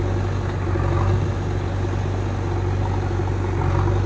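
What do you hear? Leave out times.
Heavy diesel engine idling steadily, with a few brief louder moments over the half minute.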